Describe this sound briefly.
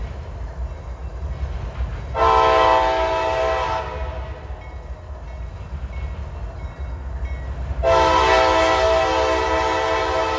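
Air horn of a CSX diesel freight locomotive sounding in repeated long blasts.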